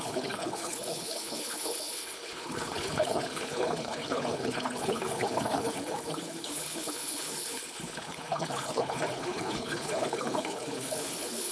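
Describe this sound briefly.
Scuba regulator exhaust bubbles heard underwater, rising in surges of bubbling with brief lulls between them as the divers breathe out.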